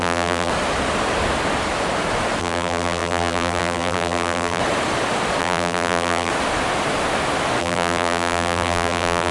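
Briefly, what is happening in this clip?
River rapids rushing over and around boulders: a steady, unbroken wash of whitewater.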